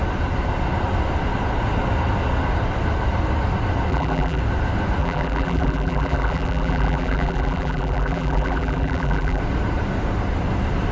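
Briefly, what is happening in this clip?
Electric commuter train running steadily through a tunnel: an even rumble of wheels on rail with motor hum under it.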